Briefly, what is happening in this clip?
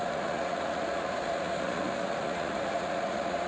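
Metal lathe running steadily, a constant hum with a steady whine, while the tool cuts a thread relief groove in the spinning workpiece.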